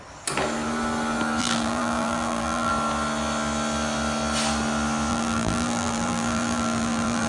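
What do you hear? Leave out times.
Two sharp clicks.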